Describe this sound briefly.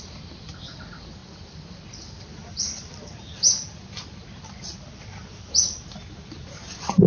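A bird calling in the trees.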